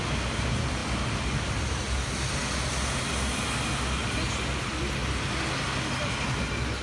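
Red DB Regio diesel multiple unit passing at close range: a steady low rumble of its engine and wheels on the rails.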